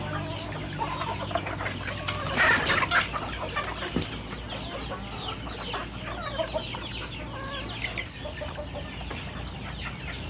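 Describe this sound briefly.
A flock of Philippine native chickens clucking while they feed.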